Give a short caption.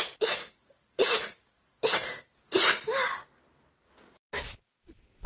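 A woman sneezing over and over in rapid fits.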